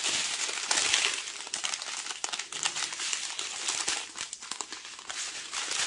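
Strip of small plastic bags of diamond-painting drills crinkling as they are handled and flipped through, a continuous crinkle with frequent sharp crackles.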